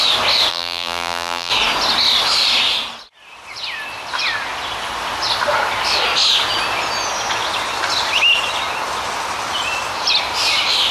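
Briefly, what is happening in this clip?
Many small birds chirping in quick, short calls over a steady background hiss.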